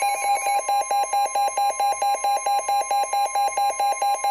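Midland NOAA weather radios sounding a severe thunderstorm warning alert: rapid beeping, about seven beeps a second, over a steady high alarm tone.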